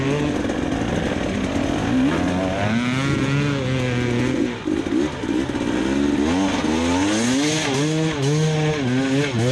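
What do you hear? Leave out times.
Dirt bike engine revving up and down as it rides a rough trail.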